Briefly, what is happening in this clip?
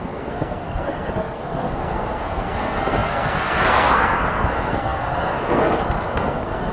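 Wind buffeting an action camera's microphone while it moves along a road: a steady rush of low noise.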